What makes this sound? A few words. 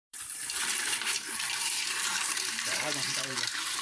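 water tap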